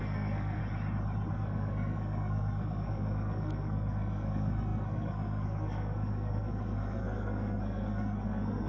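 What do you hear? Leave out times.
Houseboat engine running steadily, a low, even drone.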